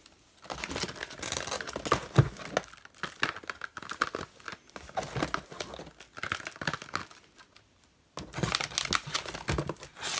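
Plastic wrapping and bags crinkling, with small knocks and clicks of boxed products, as hands rummage through a cardboard shipping box and lift out cellophane-wrapped perfume boxes. The rustling starts about half a second in and stops briefly about seven and a half seconds in before starting again.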